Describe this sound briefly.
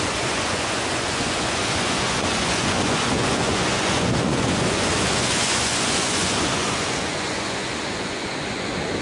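Ocean surf breaking on a rocky shore: waves crash and wash back.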